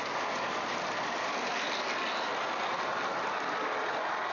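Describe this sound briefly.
MTH model subway train running along the track: a steady, even rumble of wheels and motor with a light mechanical rattle.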